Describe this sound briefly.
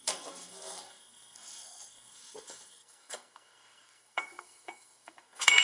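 Metal clatter and clicks as a toaster oven is opened and its rack handled.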